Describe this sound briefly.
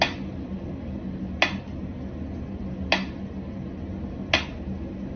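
Mechanical pendulum metronome ticking at a slow, even beat.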